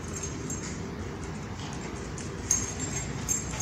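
Dogs scuffling in play on a hard concrete floor, faint: scattered short clicks and light jingles, with a cluster of them in the last second and a half.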